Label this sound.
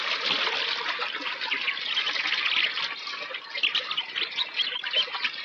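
fountain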